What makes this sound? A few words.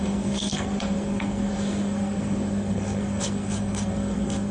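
hum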